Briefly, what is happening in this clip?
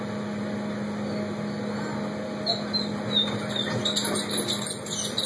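Quick series of high chirps from a small bird, in two bouts.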